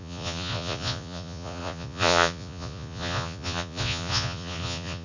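A padded zippered cosmetic bag being handled and unzipped: scattered small clicks and rustles, with one louder short rasp about two seconds in. A steady low electrical hum runs underneath.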